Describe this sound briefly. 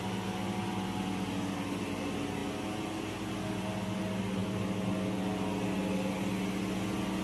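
Circular knitting machine running steadily.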